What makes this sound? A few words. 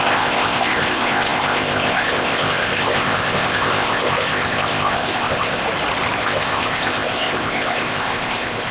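stream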